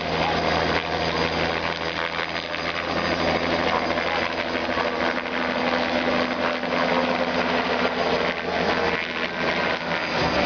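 Small turbine helicopter flying low overhead: a steady turbine whine over the beat of its two-blade rotor.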